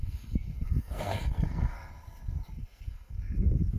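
Dogs growling low and irregularly, with a rougher, harsher noise about a second in.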